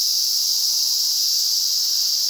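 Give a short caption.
Steady, high-pitched chorus of insects trilling without a break, typical of late summer.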